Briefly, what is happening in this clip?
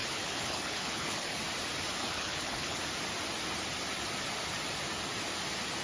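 A wide waterfall cascading over many thin rock ledges: a steady, loud rush of falling water.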